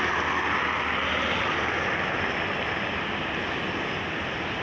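Steady noise of dense car traffic, the sound of many engines and tyres blending into one even rush.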